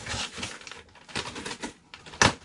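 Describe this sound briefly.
Plastic packaging crinkling and cardboard rustling as parts are handled inside a shipping box, with a few sharp taps.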